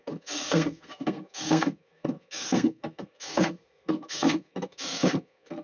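Cordless drill with a 3/16-inch bit drilling a row of holes through the plastic hull of an ice sled. It runs in about eight short spells, a little under one a second, one for each hole.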